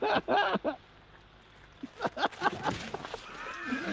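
A man's short, low vocal sounds in the first second, then a pause. From about two seconds in comes a run of short knocks and scuffs as he tumbles out of a car's rear door and falls into the snow on the pavement.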